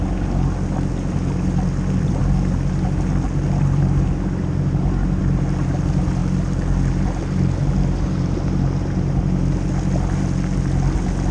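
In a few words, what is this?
outboard motor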